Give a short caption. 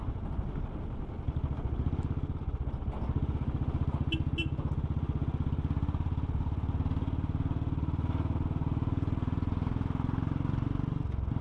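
Motorcycle engine running steadily under way on a dirt road, with a deep rumble throughout.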